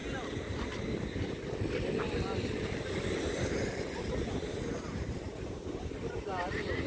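Wind buffeting the microphone in a steady low rumble, with faint talk from people nearby.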